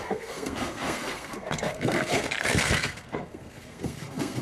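Hands crumbling and squeezing wet red dirt in a basin of water: irregular gritty crunching and squishing, loudest about two to three seconds in.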